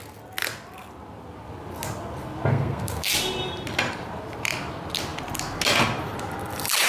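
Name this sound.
adhesive tape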